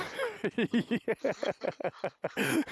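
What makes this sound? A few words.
laughter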